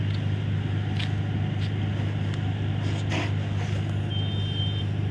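Engine running steadily with a low drone under a haze of hiss, with a few brief sharp sounds and a short high beep a little past the middle.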